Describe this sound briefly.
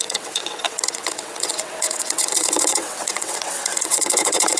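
Ratchet wrench clicking in long runs as nuts are tightened onto the bolts that hold plywood gussets to a wooden boat frame.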